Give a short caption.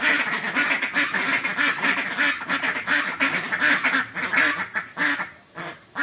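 Flock of domestic ducks (white Pekins and brown hens) quacking loudly and almost nonstop.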